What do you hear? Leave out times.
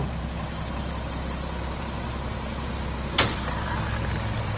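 Mack MR garbage truck's diesel engine idling steadily.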